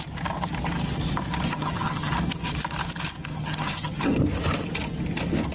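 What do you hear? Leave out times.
Stag beetles' clawed legs scratching and clicking on bark as the two beetles grapple, over a steady low rumble.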